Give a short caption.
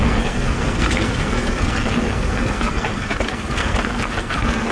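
Wind rushing over the bike-mounted camera's microphone during a fast mountain-bike descent, with the tyres crunching over rocky dirt and the bike rattling and knocking over the bumps.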